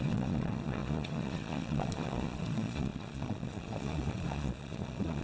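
Dog sled moving along a snow trail: the runners slide and scrape over the snow with many small clatters, under a steady rumble of wind on the microphone.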